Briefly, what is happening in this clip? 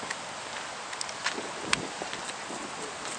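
Scattered footsteps on grass over a steady outdoor hiss.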